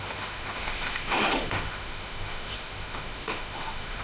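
Near-quiet room tone with a few faint ticks and a brief soft rustle about one and a half seconds in.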